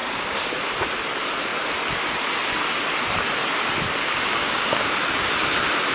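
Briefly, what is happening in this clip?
A small creek cascading over mossy rocks.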